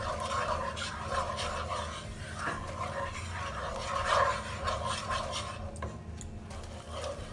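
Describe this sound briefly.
Wooden spatula stirring and scraping a simmering sauce around a skillet in repeated strokes.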